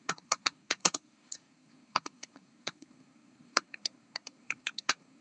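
Computer keyboard typing: about twenty short, irregular key clicks as a line of text is typed out.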